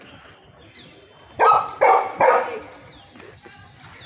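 A dog barking three times in quick succession, with faint bird chirps around it.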